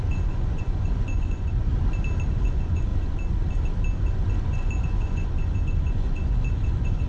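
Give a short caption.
Wind rushing over the handlebar-mounted camera of a road bike going downhill, with runs of rapid, even ticking from the rear freewheel as the bike coasts.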